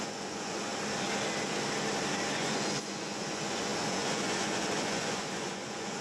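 Steady traffic noise on a city street, with a constant low hum beneath it. The sound changes abruptly about three seconds in.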